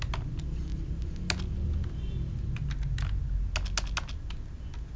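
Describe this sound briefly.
Typing on a computer keyboard in short bursts of keystrokes with pauses between them, over a steady low hum.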